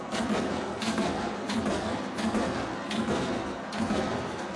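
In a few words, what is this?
punch press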